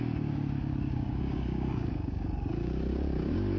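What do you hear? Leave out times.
Dirt bike engine being ridden.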